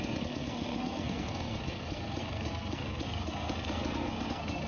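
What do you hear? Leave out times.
KTM 300 XC-W two-stroke enduro motorcycle engine running hard on a trail, its revs rising and falling through the whole stretch.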